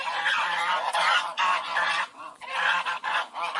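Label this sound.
goose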